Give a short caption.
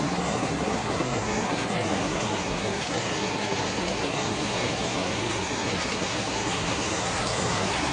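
Ocean surf breaking along a sandy beach: a steady rushing noise with a deep rumble underneath, never letting up.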